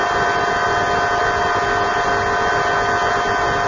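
A loud steady hum with hiss, holding several fixed pitches unchanged throughout.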